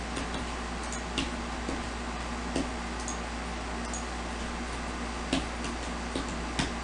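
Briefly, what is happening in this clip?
Scattered single clicks of a computer mouse, about ten at irregular intervals, over a steady low hum.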